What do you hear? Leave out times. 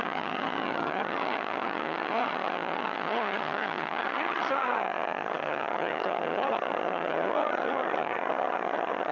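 Stadium crowd noise: a steady, dense din of many voices through a TV broadcast mix.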